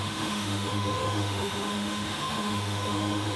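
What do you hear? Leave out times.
Orbital sander running steadily as it sands body filler on a sheet-metal truck panel.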